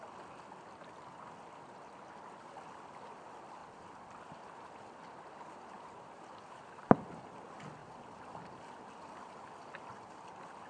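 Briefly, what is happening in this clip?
Aerial firework shells booming.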